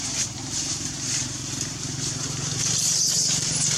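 Low, steady hum of a distant motor engine, growing a little louder about three seconds in, with soft rustling of dry leaves underfoot.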